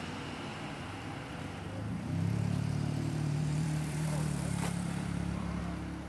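Motor vehicle engine running close by: a steady low hum swells up about two seconds in and fades near the end, over a background of street traffic hiss.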